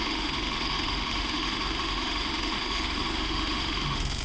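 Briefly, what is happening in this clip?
Diesel farm tractor engines stuck in deep paddy mud.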